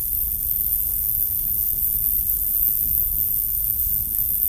Tempelhofer Feld, Berlin, Deutschland - intense crickets in high grass
hot summer morning at former Tempelhof airfield, intense cricket sounds in the high grass, microphone close to the ground. deep drones are audible too.
(Sony PCM D50, DPA4060)